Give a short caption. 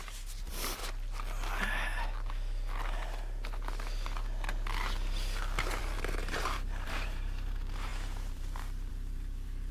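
Footsteps crunching on packed snow.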